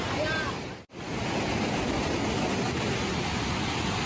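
Steady rushing roar of the Niagara River's whitewater rapids, cutting out abruptly for a moment about a second in before carrying on evenly.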